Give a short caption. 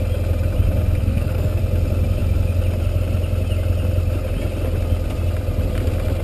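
Motorcycle engine running steadily as the bike rides along at an even pace.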